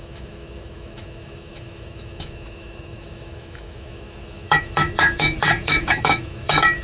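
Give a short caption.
A quick run of about fourteen sharp metal clinks.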